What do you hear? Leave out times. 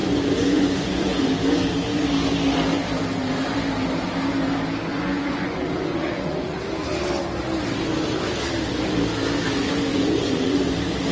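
A field of winged 410 sprint cars racing around a dirt oval, their V8 engines blaring together without a break, pitch wavering up and down as the cars go through the turns and down the straights.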